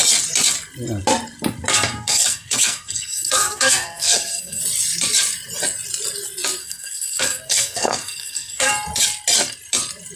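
Metal spatula scraping and clanking against a metal wok while stirring chopped garlic, onion and ginger sautéing in oil. The strikes come irregularly, several a second, some ringing briefly.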